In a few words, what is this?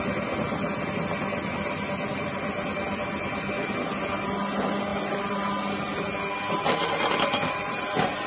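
hand mixer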